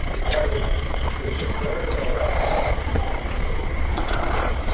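Close-up eating sounds: fingers picking at chicken biryani on a plate and chewing, with scattered small clicks. A steady low hum runs under it.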